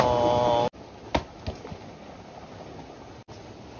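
A drawn-out vocal exclamation for just under a second, cut off abruptly. Then quiet outdoor background with a few light knocks of a dry log being handled.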